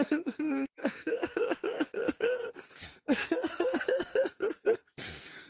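A person crying: a held wailing note at the start, then a string of short sobs that swoop up and down in pitch, fastest near the end at about five a second, broken by a few abrupt cut-offs.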